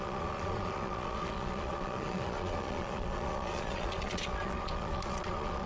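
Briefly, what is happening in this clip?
Steady mechanical hum of a running machine, several even tones held without change.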